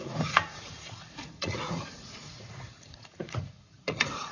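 Spatula scraping and knocking against a metal kadhai as chunks of mutton in thick masala paste are stirred, several uneven strokes, over a low sizzle.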